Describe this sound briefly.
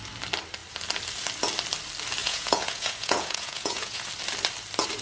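Grated coconut, shallots, dried red chillies and curry leaves sizzling in hot oil in an aluminium kadai, with a spoon repeatedly scraping and clicking against the pan as the mixture is stirred. The coconut is being roasted until it turns brown for the curry's tempering.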